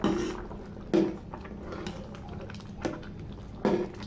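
A metal spoon stirring thick khichdi in a metal pot, knocking against the pot four times with a short ring, over a faint bubbling simmer.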